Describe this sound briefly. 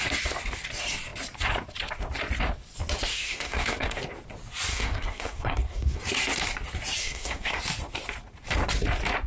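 Pages of a book being turned quickly one after another, a steady run of short papery flips and rustles.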